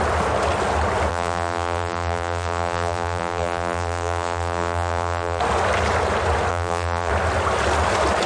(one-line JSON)
{"title": "The Netherlands - Ketelmeer: melting ice", "date": "2013-01-27 14:40:00", "latitude": "52.62", "longitude": "5.65", "altitude": "2", "timezone": "Europe/Amsterdam"}